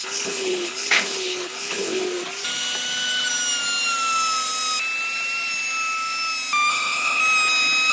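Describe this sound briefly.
A Makita jigsaw running and cutting through a hardwood board, with two short pauses.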